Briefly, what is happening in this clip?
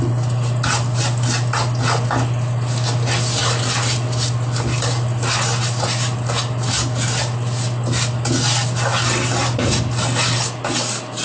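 Wooden spatula stirring and scraping butter and sugar around a non-stick frying pan: irregular taps and scrapes with a few sharper knocks against the pan.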